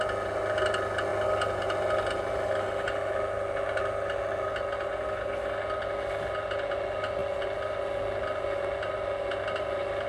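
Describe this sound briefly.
VEVOR electric wire stripper's motor running steadily, a constant hum with scattered light clicks.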